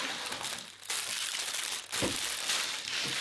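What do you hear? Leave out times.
Plastic bags of LEGO bricks crinkling and rattling as they are pulled from their boxes and spread across a table.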